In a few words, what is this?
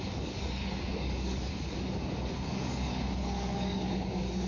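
train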